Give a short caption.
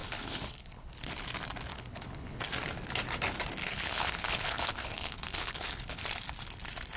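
Thin plastic bag crinkling as a pile of plastic LEGO bricks is tipped out and handled, the bricks clicking and rattling against each other.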